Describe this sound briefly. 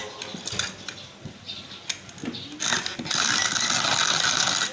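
Wooden box hand-crank coffee grinder grinding roasted coffee beans as the crank is turned, a continuous mechanical grinding rattle.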